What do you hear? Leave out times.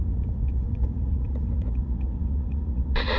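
Steady low rumble of a car, heard from inside the cabin.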